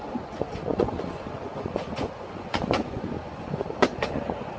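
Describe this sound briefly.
Narrow-gauge steam train running, heard from an open carriage window: a steady rumble with wheels clicking over rail joints.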